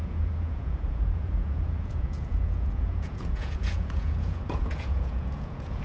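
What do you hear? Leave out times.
Low, uneven rumble of wind buffeting an outdoor camera microphone.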